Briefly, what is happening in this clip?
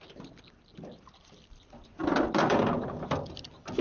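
Hooked bass splashing at the water's surface as it is brought to the boat and landed, in several bursts.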